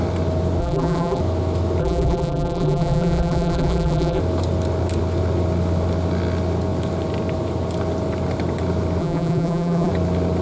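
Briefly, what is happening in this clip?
Steady low mechanical drone with a constant hum, like an engine or motor running, over faint scattered crisp clicks of a cat crunching dry kibble.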